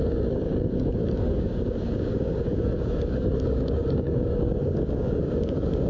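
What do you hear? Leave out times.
Wind rushing over the microphone of a 125cc Honda motorcycle at road speed on a wet road, with the engine running steadily underneath.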